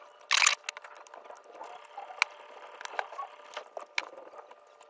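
Small clicks and taps of plastic opening tools and a suction-handle opener working at an iPhone 12's tough screen seal, with a brief louder scrape about half a second in.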